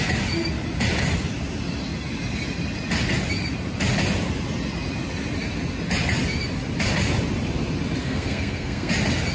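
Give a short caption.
CSX freight train of autorack cars rolling past: a steady low rumble of steel wheels on rail.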